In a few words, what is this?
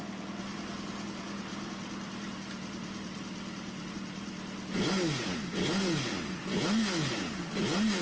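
motorcycle engine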